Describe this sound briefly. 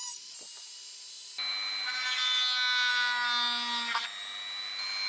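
Small handheld rotary tool whining as its thin bit drills a hole in a plastic battery shell.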